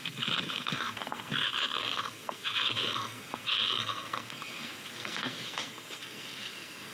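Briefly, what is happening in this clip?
Hook knife slicing shavings from the inside of a green sycamore belt cup.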